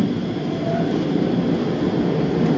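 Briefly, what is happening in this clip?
Leoliner tram running along street track, heard from inside at the rear: a steady rumble of wheels on the rails with running-gear noise, and a few sharp clicks.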